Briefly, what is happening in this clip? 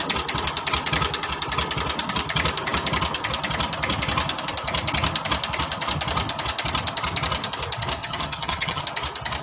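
Massey Ferguson 1035 DI tractor's 35 hp three-cylinder diesel engine running steadily at idle, a rapid even knocking of firing strokes.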